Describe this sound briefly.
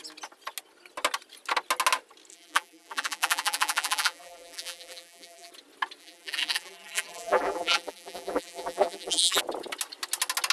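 Hammer blows nailing a teak back panel onto a wooden wardrobe: quick runs of sharp wooden knocks with short pauses between.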